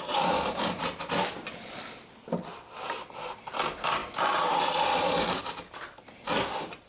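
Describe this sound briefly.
Stanley No. 78 rabbet plane cutting a rabbet across the grain of a board, its spur cutter scoring the fibres ahead of the iron.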